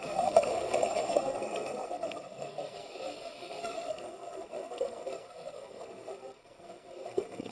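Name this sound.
scuba bubbles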